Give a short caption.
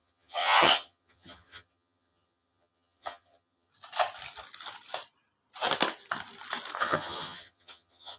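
Plastic cling film being pulled, stretched and crinkled over a stainless steel bowl, in irregular crackling bursts with short quiet pauses between them.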